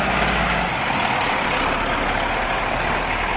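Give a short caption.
Diesel engine of a Mercedes-Benz logging truck loaded with logs, running and manoeuvring, its note rising and falling in steps.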